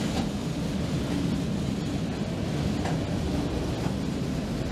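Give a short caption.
A freight train of autorack cars rolling steadily past: a continuous rumble of steel wheels on the rails, with clicking as the wheels cross rail joints.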